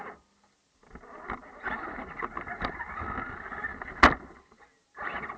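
Electric RC monster truck driving through snow, recorded close by: a rumbling, rattling run of motor, drivetrain and tyres in snow that stops and starts, with several knocks and one sharp, loud crack about four seconds in.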